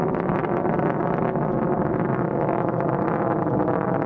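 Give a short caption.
Steady, continuous rumble of the ZK-1A (Lijian-1) solid-fuel rocket's motor, heard from the ground as the rocket climbs away after liftoff.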